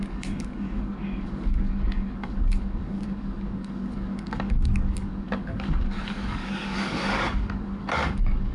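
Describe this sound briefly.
Small clicks and taps of a plastic S.H.Figuarts action figure being handled and its arm joints posed.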